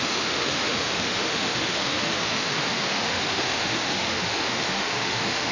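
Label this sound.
weir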